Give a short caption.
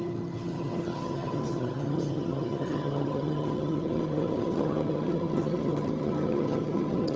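Inside a Class 484 electric train (converted London Underground D78 stock) pulling away and gathering speed: the whine of its electric traction motors slowly rises in pitch and grows louder.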